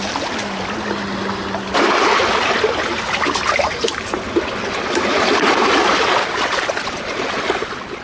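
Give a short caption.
Small sea waves washing against shoreline rocks.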